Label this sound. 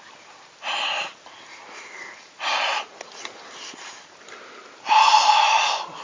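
breathing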